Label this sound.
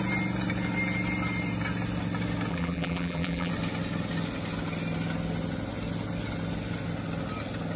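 tractor engine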